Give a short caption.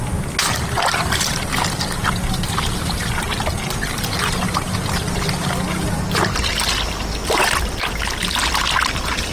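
Water splashing, trickling and dripping as food is washed by hand in a wicker basket dipped into the water.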